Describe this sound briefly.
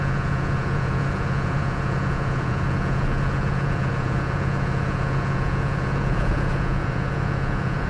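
Old truck's engine and road noise at a steady highway cruise, heard inside the cab: a loud, constant low drone.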